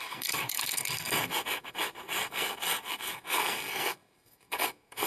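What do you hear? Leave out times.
Pencil scribbling on paper.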